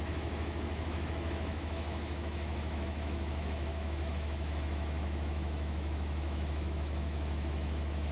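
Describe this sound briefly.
Large vertical band saw mill running with a loud, steady deep hum.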